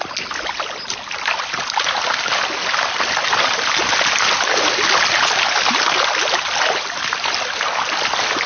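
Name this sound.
stream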